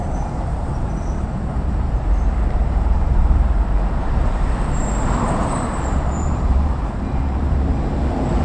Lake St. bridge - Lake St. bridge, auto traffic passing with CTA Elevated train passing overhead